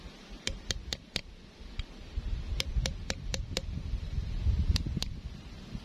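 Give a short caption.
Hammer tapping on a steel rod to drive a new lip oil seal into a cast tractor axle housing: sharp metallic taps in short runs of four or five, with pauses as the rod is moved around the seal's rim.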